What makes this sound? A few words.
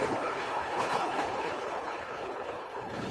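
truck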